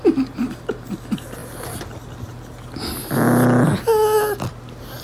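Small dog whining in several short, falling whimpers, then growling briefly about two and a half seconds in, followed by one more whine. It is fretting over a piece of pizza crust it is trying to hide.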